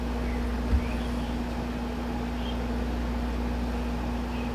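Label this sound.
machine hum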